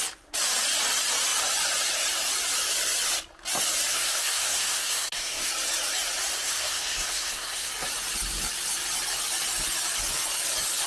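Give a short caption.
Pressure-washer wand spraying water onto a foam-covered car: a steady hiss, broken by four brief gaps.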